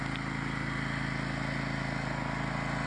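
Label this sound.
lawn mower engine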